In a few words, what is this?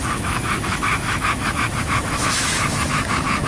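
dog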